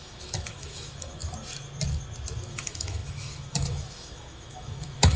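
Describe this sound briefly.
Computer keyboard typing: irregular runs of key clicks.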